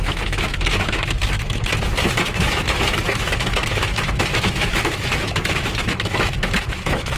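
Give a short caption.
Hail and heavy rain pelting the car's roof and windshield, heard from inside the car: a loud, dense, unbroken clatter of many small hits.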